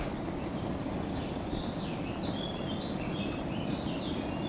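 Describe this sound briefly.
Steady wind buffeting the microphone.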